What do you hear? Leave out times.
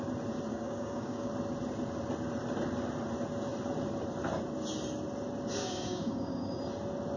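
Interior ride noise of an articulated city bus.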